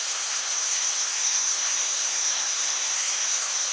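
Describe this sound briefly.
Pork and an egg sizzling steadily on a fire-heated stone, a dense even hiss of fat and egg white frying, with a steady high-pitched whine running through it.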